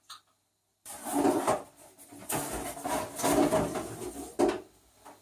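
After about a second of dead silence, cardboard and packing pieces scrape and rub as they are pulled out of a cardboard box, in several loud swells, with a sharp knock near the end.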